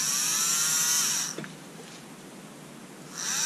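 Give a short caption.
Small brushed DC motor from a Panasonic EY503 cordless screwdriver run from a bench power supply with its leads swapped.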